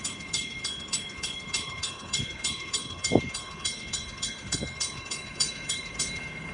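Railroad grade-crossing bell ringing in an even beat of about two to three strokes a second, then stopping about six and a half seconds in as the crossing gates rise, the sign that the train has cleared. Two low thuds come partway through.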